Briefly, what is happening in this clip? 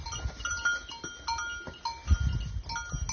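Small bells on the dwarf goats' collars clinking on and off as the goats jostle and feed, over the rustle of holm oak leaves and twigs being pulled and stripped.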